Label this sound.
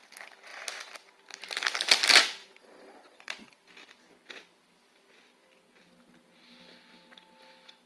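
snack bag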